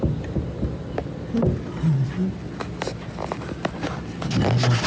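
Scattered small clicks, taps and scrapes from a phone being handled and moved about indoors, with a cluster of sharper clicks near the end.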